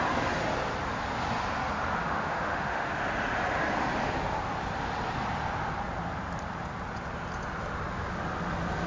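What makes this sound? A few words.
traffic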